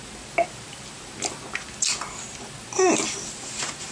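Mouth sounds of drinking from a small plastic bottle: a few short, quiet swallows and lip smacks, then a murmured 'hmm' about three seconds in.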